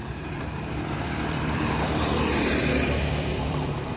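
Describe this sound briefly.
Motor vehicles driving past on a street, one after another: three pass-bys that swell and fade.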